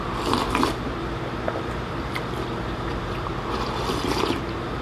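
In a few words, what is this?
slurping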